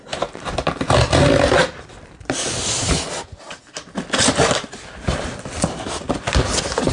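A cardboard shipping box being opened by hand: packing tape is slit and ripped, and the cardboard flaps scrape and rustle. The sound comes in irregular noisy bursts, the loudest about half a second in, with a few sharp clicks.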